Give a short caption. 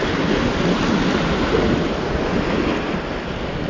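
Small waves breaking and washing up on a sandy beach, rising and falling, with wind buffeting the microphone.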